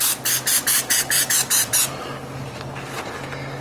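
Cooking oil sprayer spritzing in rapid short puffs, about six a second, stopping about two seconds in. A faint steady low hum runs underneath.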